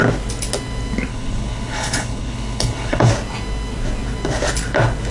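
Computer mouse clicking now and then, about eight short, sharp clicks at irregular spacing, over a faint steady hum.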